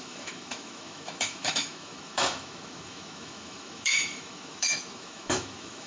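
Kitchen clatter: a series of sharp knocks and clinks of cookware and utensils being handled, about half a dozen, the loudest a little over two seconds in. Two of them, near the middle, ring briefly.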